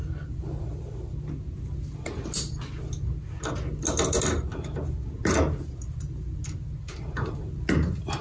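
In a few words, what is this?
hand tool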